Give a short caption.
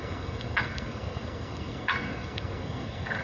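Wild turkey gobbler gobbling several times, each gobble a quick rattling run of notes.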